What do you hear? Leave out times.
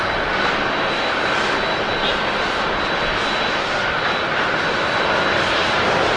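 Rolls-Royce Trent turbofans of a twin-engine widebody airliner rolling on the runway: a steady jet roar with a thin high whine over it.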